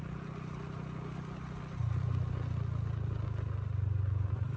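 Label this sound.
vehicle engine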